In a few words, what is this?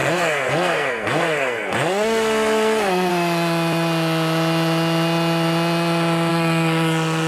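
chainsaw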